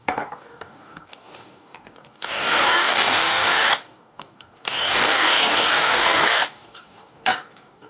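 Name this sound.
cordless drill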